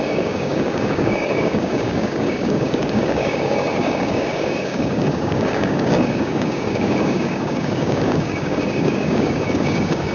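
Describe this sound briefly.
Light twin-turbine helicopter, a Mi-2, flying low and hovering: steady rotor and turbine noise with a faint high whine, mixed with wind buffeting the microphone and choppy water.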